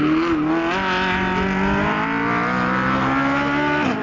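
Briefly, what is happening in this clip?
Open-cockpit prototype race car's engine accelerating hard out of a hairpin.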